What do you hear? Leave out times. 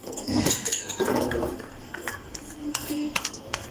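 Kitchen utensils and dishes clinking and clattering.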